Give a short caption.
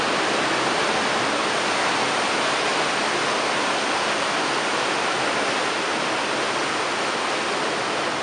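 Ocean surf breaking and washing over a rocky shoreline.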